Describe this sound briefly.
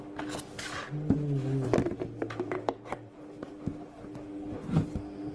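Thin clear plastic packaging, a box and its moulded insert tray, handled by hand: repeated crinkling, clicking and tapping as the plastic is moved and flexed.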